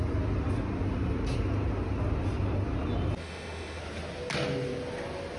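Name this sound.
fountain, table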